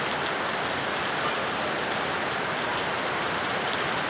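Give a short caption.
Very heavy rain pouring down steadily onto a concrete yard, an even, loud hiss of rain that neither builds nor eases.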